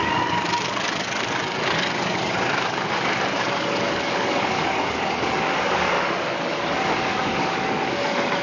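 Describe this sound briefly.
A GE CM20EMP (CC 206) diesel-electric locomotive approaches and passes close by hauling passenger coaches.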